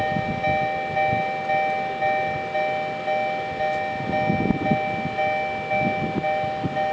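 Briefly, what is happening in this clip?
Japanese railway level-crossing warning bell ringing over and over at an even pace, each ring a steady, clear tone that dies away. Under it, the low rumble of Kotoden retro electric car No. 23 running off over the yard tracks.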